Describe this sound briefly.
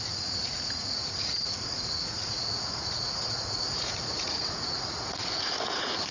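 A high, finely pulsing trill from a chorus of insects runs steadily throughout. A few soft scrapes and taps of fingers against weathered wood come through now and then.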